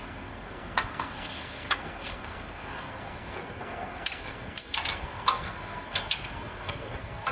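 Metal hardware being handled: light clicks and clinks of a bolt, washers and a bent weld nut being fished and pushed up into holes in a truck's steel frame and bracket, with a cluster of sharp clinks in the middle and short scraping sounds near the start and near the end.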